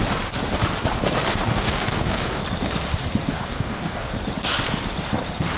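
Hoofbeats of horses cantering loose on soft sand arena footing: faint, irregular muffled thuds.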